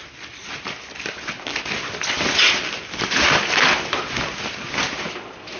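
Plastic wrapping bag rustling and crinkling in several irregular bursts as it is pulled off the stick vacuum's main unit.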